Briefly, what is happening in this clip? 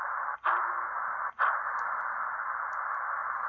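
Shortwave receiver static: a steady, narrow hiss from the Hanrongda HRD-747 in single-sideband mode, cut by over a dozen brief dropouts and clicks as the frequency is stepped with the buttons.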